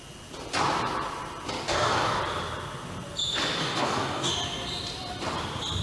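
Squash rally: two sharp ball strikes with long hall echo about a half and one and a half seconds in, followed by short high squeaks of court shoes on the wooden floor as the players move.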